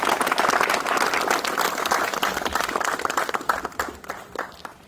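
Audience applauding: a burst of many hands clapping that sets in at once, then thins out and fades away over the last second or so.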